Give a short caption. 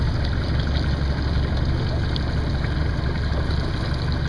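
Outboard motor running steadily at low trolling speed, an even low hum with no change in pitch.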